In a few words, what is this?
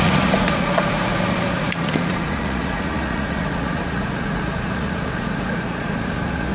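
car engine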